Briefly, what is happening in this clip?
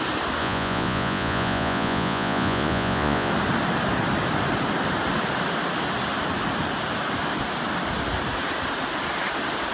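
Surf washing up a sandy beach.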